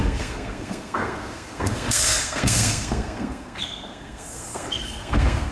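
Scattered knocks and thuds from a longsword sparring bout: steel feders striking and fencers' feet on a wooden floor, with a couple of short high rings.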